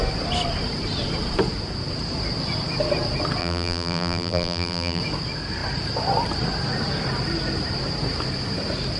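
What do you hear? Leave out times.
Steady high-pitched insect drone, with a few short chirps over it.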